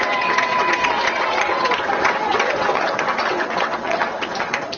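Audience applauding, with voices calling out over the clapping; the clapping thins out near the end.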